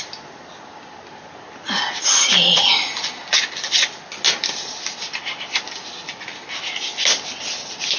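Packaging of an eyeshadow palette being opened by hand: after a brief near-silent pause, a burst of crinkling and tearing about two seconds in, then scattered rustles and sharp clicks as the box is handled, the sharpest click a little past seven seconds.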